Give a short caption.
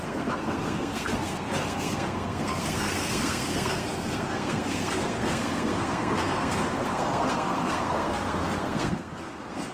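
Scrap-laden open freight wagons rolling slowly past on jointed track, wheels clacking over the rail joints with a steady rumble and clatter.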